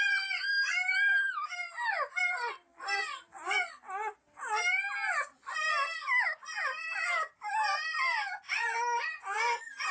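Newborn Bernese Mountain Dog puppy crying: a string of short, high cries, about two a second, each rising and falling in pitch.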